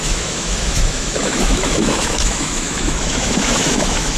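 Water splashing and sloshing in the shallows as a hooked longnose gar is drawn to the bank, in uneven bursts over a steady rush of water, with wind buffeting the microphone.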